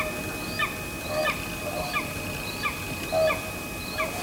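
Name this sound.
bird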